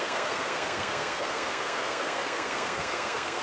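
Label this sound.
noise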